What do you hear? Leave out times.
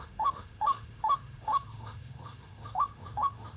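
White-breasted waterhen calling.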